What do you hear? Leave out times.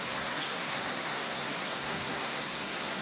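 Small woodland waterfall and brook pouring and splashing over mossy rocks in a steady rush of water, running full after days of heavy rain.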